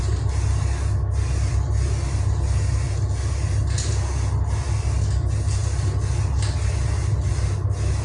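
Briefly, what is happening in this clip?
Spray painting: a steady hiss of paint spray, broken by frequent short pauses, over a steady low hum. A covering coat of paint is being sprayed onto plastic airsoft magazines.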